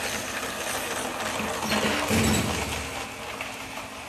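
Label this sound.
toy train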